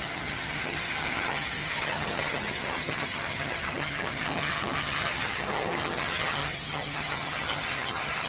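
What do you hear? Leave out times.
High-pressure water jet from a pressure-washer lance spraying the stainless-steel rear of a tanker truck.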